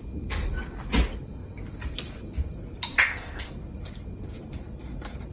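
The tail of a soy sauce pour from a plastic measuring cup onto sliced raw beef in a stainless steel bowl, followed by a few faint clicks and light knocks as the cup is handled and set aside. The loudest knock comes about three seconds in.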